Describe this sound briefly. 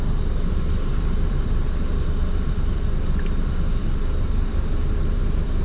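Plastic RC car body shell being handled and fitted, giving a few short clatters and rustles.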